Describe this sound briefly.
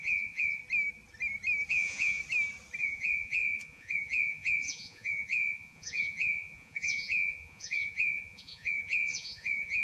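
Wading birds calling.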